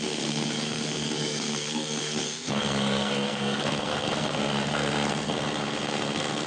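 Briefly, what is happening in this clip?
Electric drill boring a starter hole through a pine board, in short cut-up bursts.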